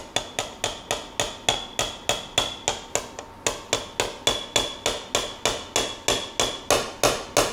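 A small metal surgical mallet taps the end of an arthroscopic instrument to drive it into the foam glenoid of a shoulder model, making a pilot hole for a suture anchor. It gives a steady run of light metallic taps, about four a second, each with a brief ring, growing louder toward the end.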